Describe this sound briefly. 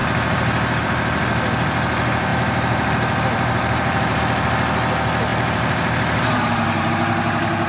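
Backhoe's diesel engine running steadily, its note shifting up and down several times, with a couple of faint knocks.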